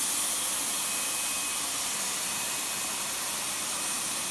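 Miller Weldmaster 112 Extreme seam welder running as it welds a seam along a length of fabric: a steady, even blowing rush with a faint, constant high whine.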